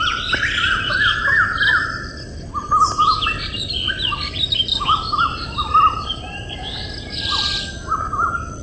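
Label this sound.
bird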